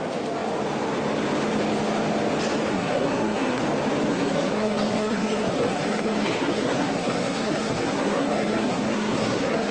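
Steady hum of shoe-factory machinery running in a large production hall, a constant noise with a couple of held pitched tones and a few faint brief ticks.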